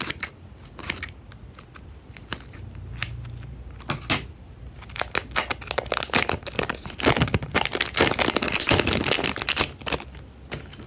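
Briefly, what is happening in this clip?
Thin plastic piping bags full of glossy slime being snipped with scissors and peeled off the slime.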